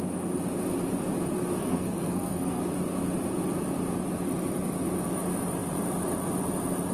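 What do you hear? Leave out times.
Seaplane's piston engine and propeller running at takeoff power, heard from inside the cabin as a loud, steady drone.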